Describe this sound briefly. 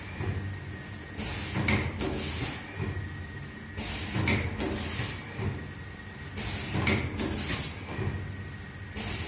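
Automatic powder packing machine running its cycle.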